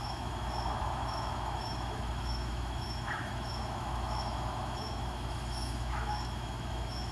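A cricket chirping faintly and evenly, about two short chirps a second, over a low steady hum.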